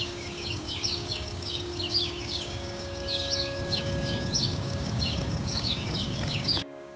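Outdoor ambience of many small birds chirping over a steady low rumble, which cuts off suddenly near the end.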